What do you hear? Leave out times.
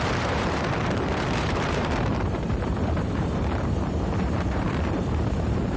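Steady wind noise buffeting the microphone of a moving vehicle, mixed with its road and engine noise.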